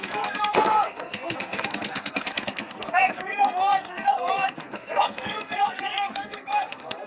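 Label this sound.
paintball marker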